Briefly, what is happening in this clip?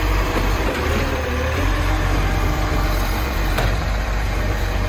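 Garbage truck's diesel engine running steadily.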